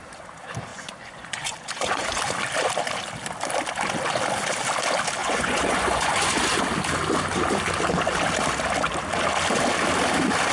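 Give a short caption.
Dogs splashing and wading through shallow pond water, with trickling and sloshing.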